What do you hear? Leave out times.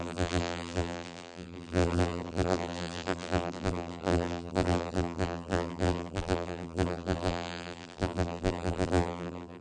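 Fireworks going off in a fast, continuous volley of sharp bangs and crackles, with a few brief lulls.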